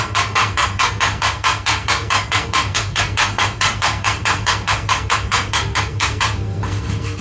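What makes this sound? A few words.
chipping hammer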